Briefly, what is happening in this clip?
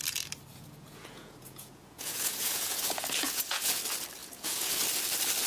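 Plastic parts bags crinkling as a hand rummages through a case of small typewriter spare parts, after a few light clicks of parts being handled.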